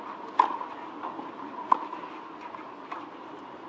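Tennis rally: sharp pops of the ball struck by racket strings, three hits about 1.3 s apart, the third fainter, over steady background noise with a faint constant tone.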